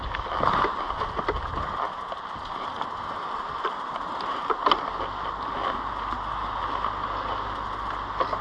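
Mountain bike rolling over a dirt and gravel trail: steady rolling noise from the tyres and frame, with scattered sharp clicks and knocks as the bike rattles over the ground. A heavy low rumble at the start eases off about one and a half seconds in.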